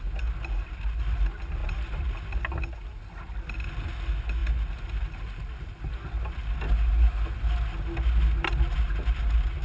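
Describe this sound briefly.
Wind rumbling on the microphone and water splashing against the hull of a small sailboat under sail, with scattered knocks and clicks.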